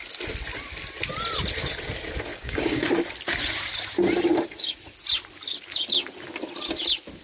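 Small birds chirping repeatedly, outdoors in the open air, with low thumps and scuffs in the first few seconds and one sharp knock about four seconds in.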